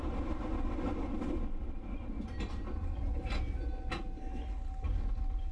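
Electric train running on the JR Nara Line, with two sharp clacks over the rails about three seconds in. Right after the second clack a steady high tone joins the running noise.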